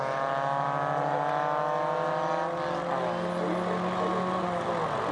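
Drag-racing cars' engines at full throttle down the strip. The high engine note climbs slowly, then changes pitch about two and a half seconds in.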